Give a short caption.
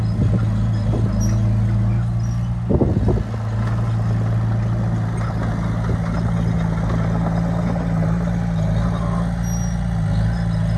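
Heavy earthmoving equipment's diesel engine running.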